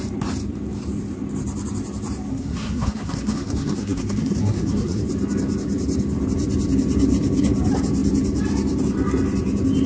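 Coloured pencil scratching across drawing paper in steady shading strokes, slowly growing louder.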